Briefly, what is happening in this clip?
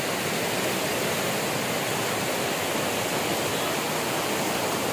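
Rushing of a muddy mountain river swollen in flood, a steady, dense water noise.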